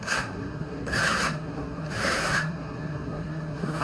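Steel trowel scraping over a wet cement mortar bed on the floor during tiling: three scraping strokes, a short one followed by two longer ones about a second apart.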